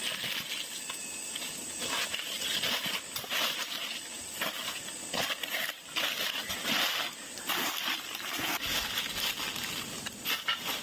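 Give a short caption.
Burning brush and felled branches crackling and snapping, with a steady hiss of the fire underneath.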